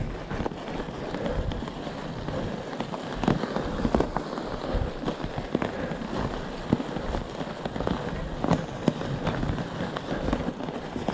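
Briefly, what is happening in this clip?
Mountain bike ridden off-trail over rough ground: a steady crackle and rattle from the tyres and bike, with many small clicks and knocks throughout.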